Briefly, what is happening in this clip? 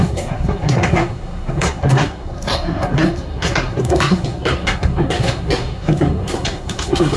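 Steady low hum of a running laundry machine.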